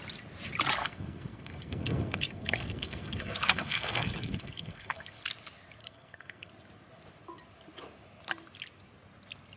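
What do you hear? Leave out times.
Shallow seawater splashing and trickling as a gutted sea cucumber is rinsed and turned over by hand in it, with small clicks and taps.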